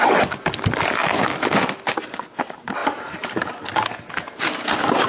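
Plastic shrink wrap being slit and torn off a sealed trading card box, crinkling and crackling in quick irregular snaps.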